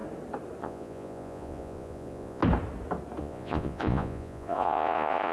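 Table tennis rally: a few light ticks of the ball, then sharp knocks of celluloid ball on bat and table, the loudest about two and a half seconds in. About four and a half seconds in, the crowd suddenly breaks into cheering and applause as the point ends.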